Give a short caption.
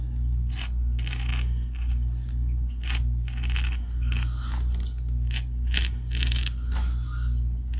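Acrylic paint-marker tip scratching over textured watercolour paper in many short strokes, over a steady low hum.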